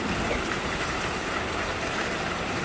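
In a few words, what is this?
rain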